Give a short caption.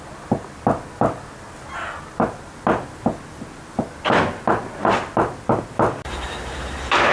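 A knife chopping peeled tomatoes on a wooden cutting board.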